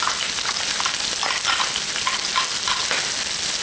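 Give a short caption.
Sliced carrot, onion and minced garlic frying in hot ginger-infused oil in an electric wok at high heat.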